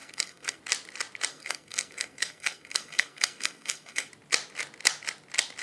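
Plastic 3x3 Rubik's cube clicking as its layers are turned in quick succession, about four clacks a second, with a brief pause about four seconds in.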